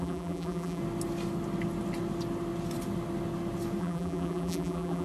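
A parked car's air conditioning running with the engine idling: a steady hum with one held low tone, and a few faint clicks from eating with a plastic fork.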